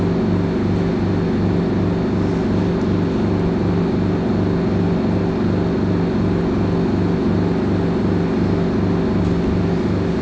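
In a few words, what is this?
machine hum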